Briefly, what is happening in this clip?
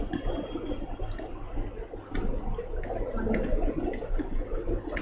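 Scattered light clicks and taps of a stylus pen on a writing tablet as handwriting is drawn, over a steady low hum.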